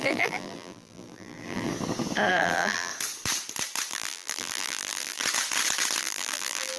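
Ground fountain firework spraying sparks, breaking into a dense run of rapid crackling pops from about three seconds in. A person's voice calls out briefly at the start and again, loudest, about two and a half seconds in.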